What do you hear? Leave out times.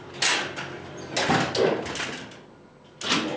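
Commercial glass door's push-bar latch clacking and the door rattling as it is pushed open and swings.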